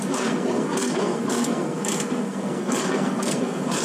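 Ratcheting 10 mm box wrench running a flange nut down a stud, its pawl clicking in short bursts roughly twice a second with each swing of the wrench.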